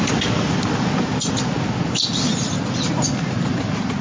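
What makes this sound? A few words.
squeaks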